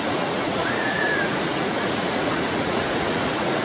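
Steady, even rushing of surf at the shore. A faint, short high-pitched call comes about a second in.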